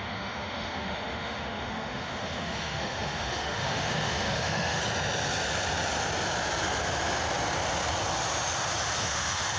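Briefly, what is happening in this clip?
Jet engines of a Ryanair Boeing 737 landing.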